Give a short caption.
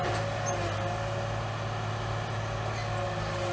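A slow-moving track-renewal work train of flat rail wagons with a gantry crane passing.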